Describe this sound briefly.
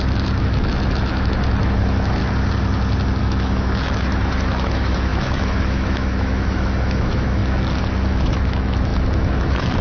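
A 2006 Baja SC50 moped's small engine runs at a steady drone while riding along, with a constant rush of wind and road noise over it.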